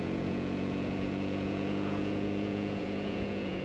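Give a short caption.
Husqvarna Svartpilen 401 single-cylinder engine running under way, its pitch rising and falling with throttle and gear changes, over wind rush on the helmet microphone.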